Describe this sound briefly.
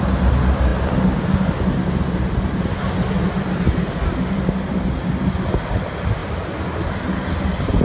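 Four-engine turboprop military transport of the C-130 Hercules type with engines and propellers running.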